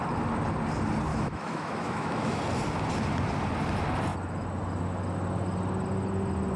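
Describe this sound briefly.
Vehicle noise: a motor vehicle or train running.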